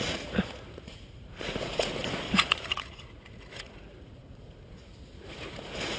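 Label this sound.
leaf litter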